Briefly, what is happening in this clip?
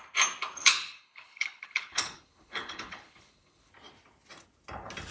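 Steel fifth-wheel hitch frame bracket and its bolts and nuts being handled and fitted against a pickup truck's frame: irregular metallic clinks, knocks and scrapes, with a couple of short pauses.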